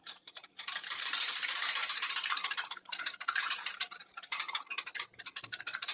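Wire whisk beating egg yolk into frothed egg white in a glass bowl, the wires clicking fast and evenly against the glass. The ticking starts about half a second in and breaks off briefly a couple of times.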